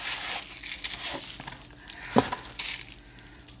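Wrapping paper being handled and unwrapped: several stretches of crinkling and rustling, with one short, sharp knock a little past halfway.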